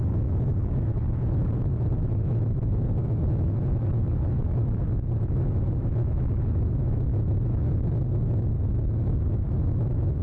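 Loud, steady low rumbling noise with no distinct events.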